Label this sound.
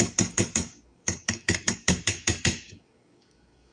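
squeeze bottle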